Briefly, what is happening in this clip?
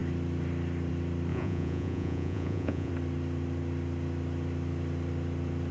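Steady mechanical hum made of several fixed tones.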